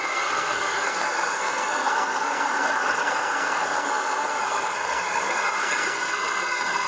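Dust-extraction vacuum running, a loud, steady rush of air drawn through the suction hose on the grinder's guard.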